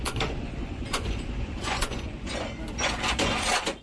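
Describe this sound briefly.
Irregular sharp metallic clinks and knocks from tools and parts being handled on a truck's front-axle steering knuckle, over a steady low rumble.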